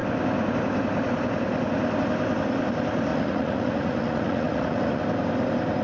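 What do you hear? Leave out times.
Inside a MAN NÜ263 low-floor city bus under way: the engine's steady hum at an even pitch over rumbling road and tyre noise.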